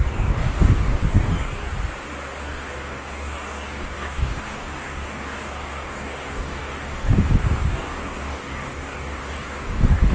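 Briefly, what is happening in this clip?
Pencil writing on a notebook page, heard as three spells of soft, low rubbing and bumping over a steady low hum.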